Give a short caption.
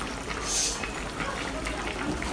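Curry broth simmering in an electric hot pot, a soft steady bubbling hiss.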